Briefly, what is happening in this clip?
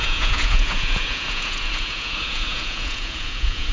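Wind rumbling unevenly on the microphone over a steady hiss.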